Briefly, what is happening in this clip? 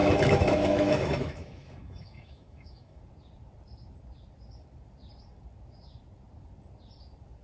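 Hotpoint Ultima Extra WMA64 washing machine turning its drum on a wash tumble: the new motor hums steadily.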